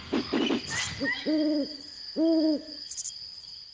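An owl hooting twice: two long, steady, low hoots about a second apart. A brief rustle comes just before them.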